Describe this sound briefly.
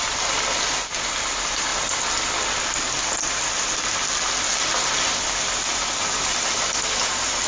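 Hot oil sizzling steadily as cabbage Manchurian batter balls deep-fry in a kadhai, with a few faint pops.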